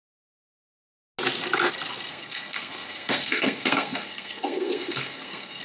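Complete silence for over a second, then light, irregular clicks and knocks of hands handling a plastic car instrument cluster and a screwdriver on a countertop, the sharpest knocks a little under two seconds in and just past three seconds.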